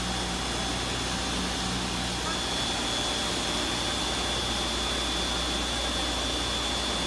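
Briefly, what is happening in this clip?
Pump machinery running loudly and steadily, with a deep hum under a dense mechanical noise.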